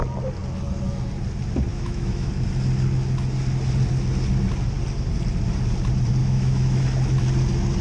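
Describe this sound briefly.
A yacht's engine running steadily as the boat travels, a continuous low drone, with the hiss of rushing water and wind over it.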